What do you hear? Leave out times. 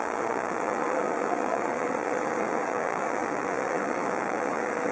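Steady drone of a vaporetto (Venetian water bus) underway, heard from on board: a low, wavering engine hum under the rush of water churning along the hull.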